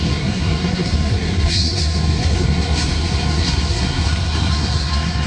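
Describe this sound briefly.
Metrolink commuter train passing at a grade crossing.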